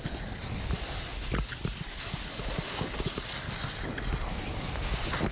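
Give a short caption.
Wind buffeting the microphone during a fast downhill run on snow, a loud gusting rumble, mixed with the rasping and clattering of the rider's edges over hard, uneven snow.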